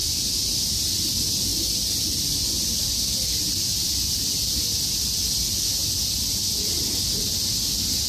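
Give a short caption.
Cicadas droning in a steady, unbroken high-pitched chorus, over a low, even background rumble.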